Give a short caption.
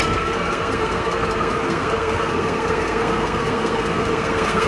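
Boley 5LZ toolroom lathe running with a steady hum as the workpiece spins.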